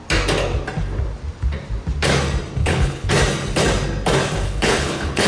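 Hammer blows on the bent metal rail of a G scale model suspension bridge, striking it straight: sharp metal clanks. There are two or three blows about half a second in, then a steady run of about two blows a second.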